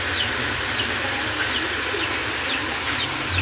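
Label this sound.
chick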